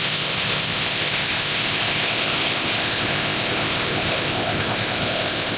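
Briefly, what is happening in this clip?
Jump plane's aircraft engines running, a steady drone with a thin high whine held throughout.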